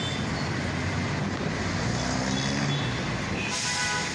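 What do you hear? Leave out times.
Steady noise of dense, slow city traffic: many engines running under a crowded road.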